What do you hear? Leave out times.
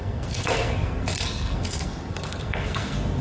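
Irregular thuds and taps as large floor tiles are knocked down and levelled into the mortar bed.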